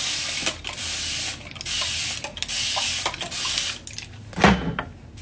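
Spray bottle misting water onto hair in about five short hissing squirts, followed about four and a half seconds in by a single sharp knock.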